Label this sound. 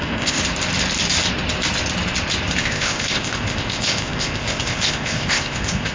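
card pack wrapper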